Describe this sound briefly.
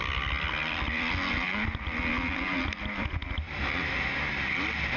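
Kawasaki KX250F four-stroke single-cylinder motocross engine running hard, its pitch rising and falling again and again as the throttle is worked. Wind rumbles steadily on the helmet microphone.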